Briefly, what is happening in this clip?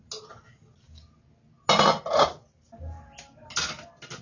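Metal utensils clinking and scraping against a ceramic bowl while noodles are stirred.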